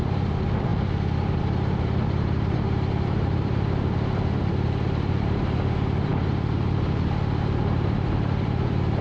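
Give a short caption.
2017 Indian Chief Vintage's big air-cooled V-twin running steadily at cruising speed, with wind and road noise.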